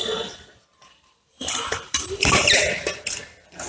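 Badminton rally: a few sharp racket strikes on the shuttlecock and short high squeaks of court shoes on the hall floor. They come after a brief dead gap about a second in.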